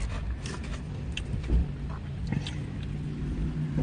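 People chewing food close to the microphone: scattered small clicks and smacks over a low steady rumble, with a steady low hum coming in about halfway.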